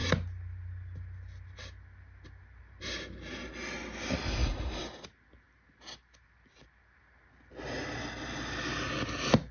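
Pencil point scraping along a scored groove in painted foam board, re-deepening a tile line, in two strokes of about two seconds each with a pause between.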